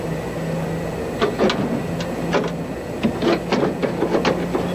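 Irregular metallic clicks and knocks of hand tools and parts being worked in a car's open engine bay, over a steady low hum.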